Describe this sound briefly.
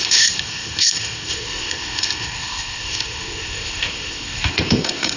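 Hand ratchet with an Allen bit tightening the tank-ring bolts on a motorcycle fuel tank.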